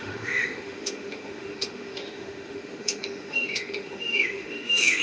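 A few short, light clicks, spaced irregularly, over a faint steady hum: the sound of buttons being pressed while files are picked on a projector's menu.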